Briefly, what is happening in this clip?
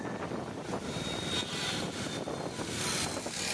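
Motorcycle running at road speed, heard from the moving bike: a steady engine hum mixed with rushing wind and road noise.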